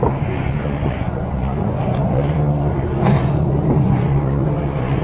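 A steady low machine hum, with a sharp knock about three seconds in.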